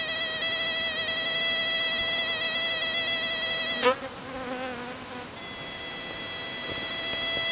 Lithuania, Sudeikiai, a bug
some insect sitting on a leaf and producing these high-pitched sounds